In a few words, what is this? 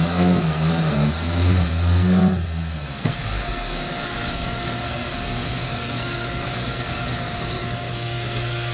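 seeder vibrator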